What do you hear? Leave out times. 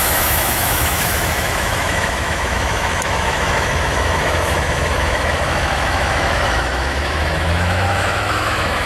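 Diesel semi-trucks driving past one after another, engines running.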